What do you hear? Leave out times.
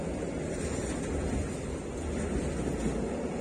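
Freight train of rail tank wagons rolling past close by: a steady rumble of wheels on the rails, with a few faint clicks now and then.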